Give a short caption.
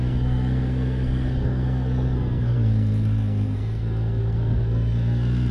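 Quad bike (ATV) engine running while riding along, its pitch rising and falling again and again as the throttle opens and closes.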